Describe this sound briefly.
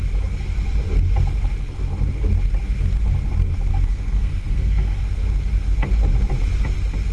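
Outboard motor running steadily with the boat under way, water rushing past the hull, under a heavy low rumble of wind on the microphone.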